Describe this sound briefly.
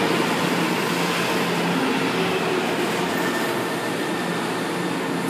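Subway train running along the platform as it brakes toward a stop: a steady rumble of wheels and running gear under a low hum, easing slightly as it slows.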